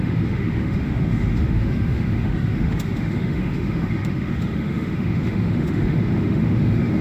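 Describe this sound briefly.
Cabin noise of a Boeing 737-800 taxiing, heard from a window seat over the wing: its CFM56 engines at low taxi power give a steady low rumble with a faint whine on top.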